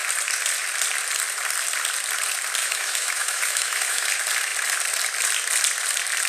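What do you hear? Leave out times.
Audience applause: many people in a hall clapping steadily, a dense, even patter that holds for the whole stretch.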